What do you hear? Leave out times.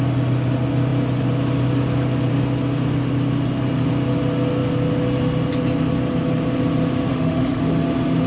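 Steady drone of a bus engine and tyre noise heard from inside the moving bus.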